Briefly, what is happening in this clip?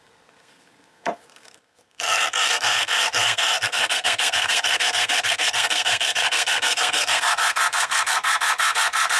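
A cast iron strike plate rubbed by hand on a sheet of sandpaper laid flat, to true its uneven edge.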